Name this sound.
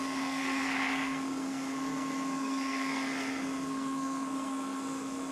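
laser machine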